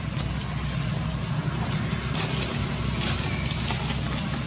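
Steady low hum of an engine running, with a single sharp click about half a second in.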